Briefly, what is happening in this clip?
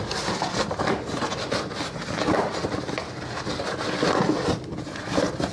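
Granulated sugar being measured out and poured: a run of clicks and light knocks.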